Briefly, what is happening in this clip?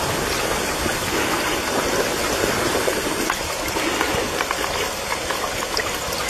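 Frozen lake ice giving about six sharp cracks and pings at irregular intervals, over a steady faint hiss like trickling water.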